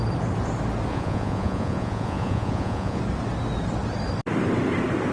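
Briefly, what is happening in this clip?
Steady outdoor background noise with a low rumble, broken by two very short dropouts, with a few faint, short, high bird chirps.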